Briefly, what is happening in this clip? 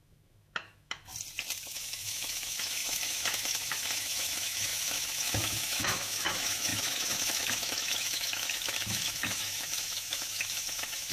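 Chopped garlic and onion sizzling in hot oil in a nonstick frying pan, with kitchen tongs knocking and scraping against the pan as they are stirred.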